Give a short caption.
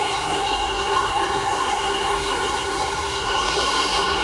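Electric gear motors of a radio-controlled toy excavator whining as it works the boom, swings and drives its tracks, the pitch changing with each movement and stopping for a moment now and then.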